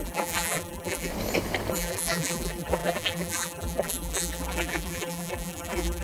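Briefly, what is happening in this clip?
Close-miked eating sounds of instant noodles: slurping noodles off a fork and chewing, with scattered sharp wet mouth clicks.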